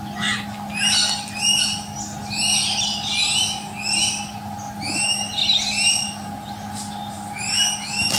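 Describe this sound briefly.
Birds chirping and calling over and over, short arching calls in quick succession, over a steady low hum.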